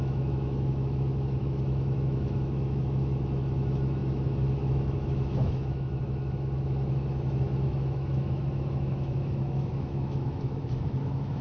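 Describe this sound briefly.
Bus engine and road noise heard from inside the cabin at highway speed: a steady low hum with its overtones.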